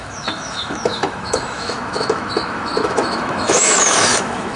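Cordless drill-driver running in one short burst of just under a second, about three seconds in, backing out a Phillips screw under the nose of a scooter's plastic front panel. Before it come light clicks and taps of the bit being set on the screw.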